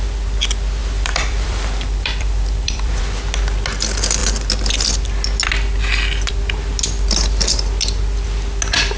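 Go stones being placed one after another on a large vertical demonstration Go board: a string of irregular, sharp clicks and taps, more than a dozen of them, over a faint steady hum.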